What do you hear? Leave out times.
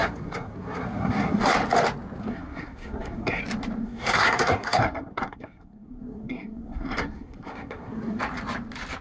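A setter tearing and chewing a thin cardboard box: irregular ripping and crunching of cardboard, in uneven bursts.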